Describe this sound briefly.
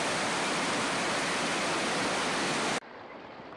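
Water rushing over a weir and down rocky stream cascades: a steady, full white-noise rush.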